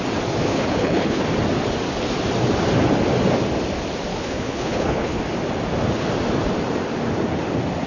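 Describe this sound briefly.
Surf washing in and out.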